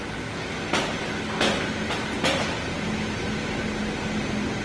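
Gas stove burner running with a steady rushing hiss under a pot, with three short light knocks about one, one and a half, and two and a half seconds in.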